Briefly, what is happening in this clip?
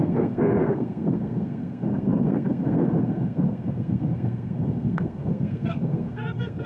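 Wind buffeting the microphone, with distant players' voices calling across a cricket field and a few sharp knocks.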